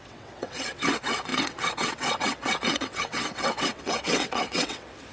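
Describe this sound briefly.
Hoof rasp scraped in rapid strokes across a horse's hoof wall during a barefoot trim, in several runs of strokes with short pauses between them.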